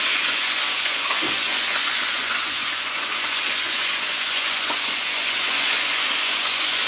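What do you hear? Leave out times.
Floured horse mackerel frying in hot olive oil in a frying pan: a steady sizzle.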